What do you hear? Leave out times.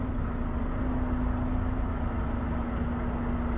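Semi truck's diesel engine running with a steady low hum as the tractor-trailer backs up, heard loud and close.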